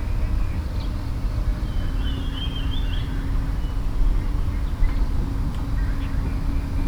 in the wetlands, Bird sounds, Construction Sound
Puli Township, Nantou County, Taiwan